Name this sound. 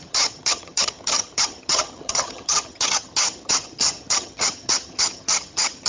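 ratchet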